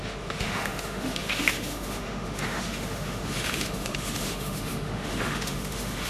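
A bare hand mixing and squeezing raw beef pieces with grated coconut, starch and beaten egg on a plastic plate: soft, wet squishing and rustling in irregular strokes, over a steady faint hum.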